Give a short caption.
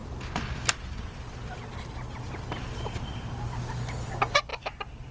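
Chickens clucking in short, scattered calls over a low steady hum.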